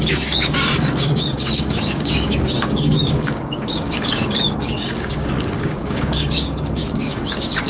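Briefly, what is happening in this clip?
A mixed flock of small finches and tits at a seed feeder, chirping and calling in many short, high notes that overlap throughout, over a faint low steady hum.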